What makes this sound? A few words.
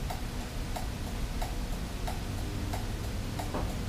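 turn-signal flasher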